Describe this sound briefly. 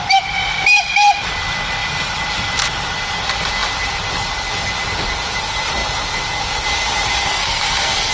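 Steam whistle of a Pakistan Railways HG/S class 2-8-0 steam locomotive: one long blast.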